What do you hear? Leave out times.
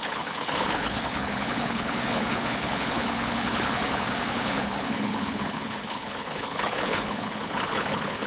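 Tractor engine running as the front-end loader bucket is lowered.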